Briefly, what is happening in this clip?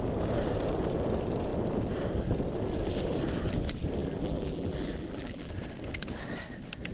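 Mountain bike riding fast down a dirt trail covered in dry leaves: steady rush of tyres on dirt and leaves mixed with wind on the microphone.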